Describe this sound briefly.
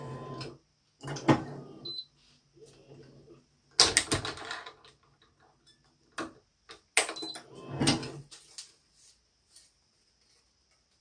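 Badminton racket being strung on a stringing machine with BG80 string: irregular sharp clicks and knocks of the clamps and frame, and rustling as string is pulled through, at times over a low steady hum. Several short high beeps come in between.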